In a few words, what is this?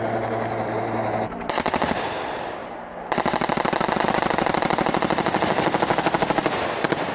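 helicopter gun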